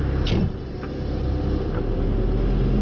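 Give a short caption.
Diesel engine of a Tigercat T234 knuckleboom loader rig running steadily.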